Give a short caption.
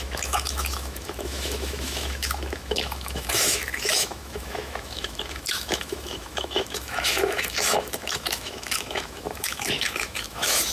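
A person eating braised pork close to the microphone: irregular bites and chews.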